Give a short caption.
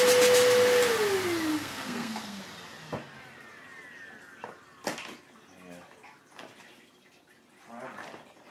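A canister vacuum cleaner switched on, its motor rising at once to a loud, steady whine with many small clicks through the suction noise.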